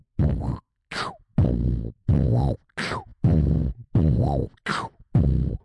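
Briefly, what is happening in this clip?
Beatboxer's vocal bass.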